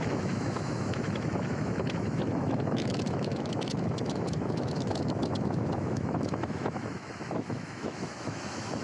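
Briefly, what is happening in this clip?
Stormy sea surf breaking and washing over the shore in a loud, continuous roar, with heavy wind noise on the microphone.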